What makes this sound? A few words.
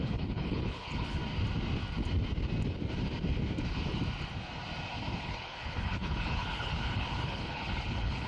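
jet engine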